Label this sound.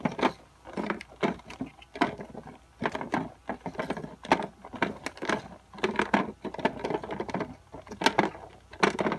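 cat toy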